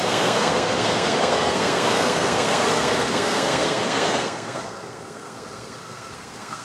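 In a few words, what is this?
ambient noise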